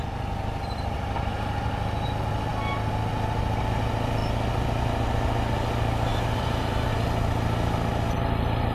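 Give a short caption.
Chetra T-20.01Ya crawler bulldozer's diesel engine running steadily as the machine pushes topsoil with its blade.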